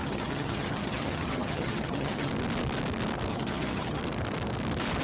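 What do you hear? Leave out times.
Wind rushing hard over the microphone of a motorcycle at highway speed, with the motorcycle's engine running underneath.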